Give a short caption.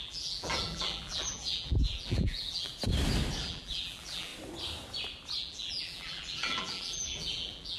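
Dense, continuous chirping of many small birds.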